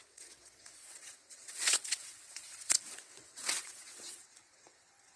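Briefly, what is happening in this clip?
Dry sugarcane leaves and dry grass rustling and crackling as someone pushes through and steps on them. It comes in irregular bursts of sharp crackles with short quieter lulls.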